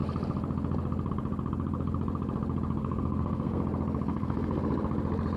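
An engine running steadily at an even speed, a low, fast, regular throb that does not change.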